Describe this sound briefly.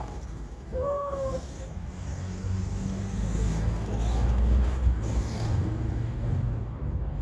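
Steady low rumble of road traffic.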